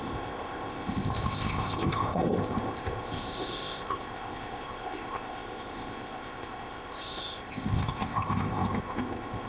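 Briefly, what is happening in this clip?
Scuba diver's regulator breathing underwater, heard faintly.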